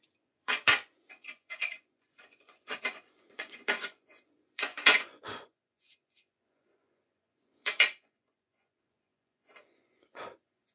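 Sharp metal clinks and clanks, a dozen or so spread irregularly, loudest about four and a half and seven and a half seconds in. They come from a blue steel G-clamp and a small steel drilling template being undone and lifted off a steel plate and handled.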